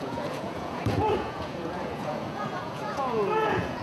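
A judoka landing hard on the judo mat from a throw, one sharp thud about a second in. Spectators' voices and shouts carry on around it.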